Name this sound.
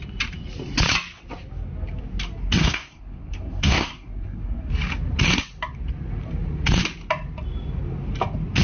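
knocks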